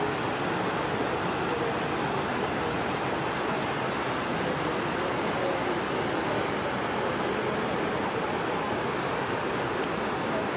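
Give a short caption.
Steady rush of water falling down the stone walls of the 9/11 Memorial's reflecting pool into the basin below.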